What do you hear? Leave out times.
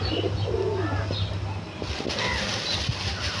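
Feral rock pigeons cooing.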